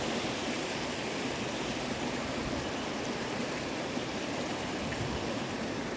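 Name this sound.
water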